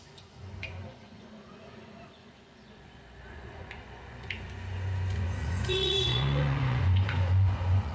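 Breaded chicken drumsticks deep-frying in hot oil in a wok, the oil sizzling and crackling as they go in, with a few sharp pops in the quieter first seconds. A low rumble swells and gets loud in the second half, with a brief high tone about six seconds in.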